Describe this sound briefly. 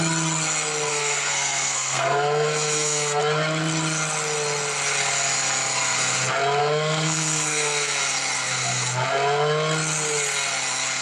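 Homemade bench grinder driven by a blender motor, grinding a steel rod against its abrasive wheel. The motor's hum sags and recovers in pitch several times as the rod is pressed in and eased off, over a steady gritty hiss from the grinding.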